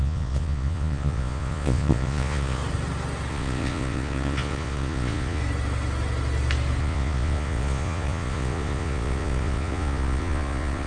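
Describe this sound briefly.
Mazda 3 hatchback's engine idling steadily with a low, even hum, and a few faint clicks now and then.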